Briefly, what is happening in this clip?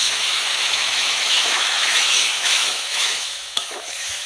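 Water poured into a hot metal kadai of frying spice paste, onion, potato and tomato sets off a sudden loud sizzle, added to keep the masala from burning.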